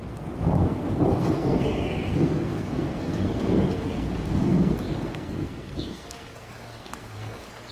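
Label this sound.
thunderstorm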